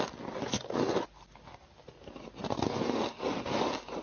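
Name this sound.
ice chewing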